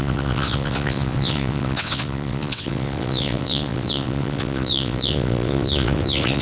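A small bird chirping over and over, short high notes that slide downward, often in pairs, over a steady low hum. A few light clicks come about two seconds in.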